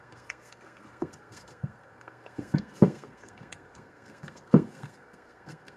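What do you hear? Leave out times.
Cordless drill backing out the screws of a ShurFlo RV water pump's pressure switch housing.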